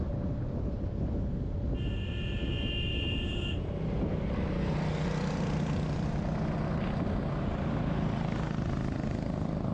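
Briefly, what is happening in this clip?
Steady rumble of a vehicle travelling along a paved road, with wind buffeting the microphone.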